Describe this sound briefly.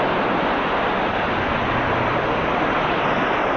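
A steady, even rushing noise of wind and water that holds the same level throughout, with no rise and fall of breaking waves.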